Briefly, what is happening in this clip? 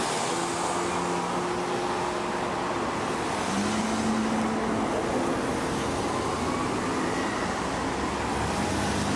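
Steady traffic on a busy multi-lane boulevard: cars passing through an intersection, tyre and engine noise with several louder pass-bys.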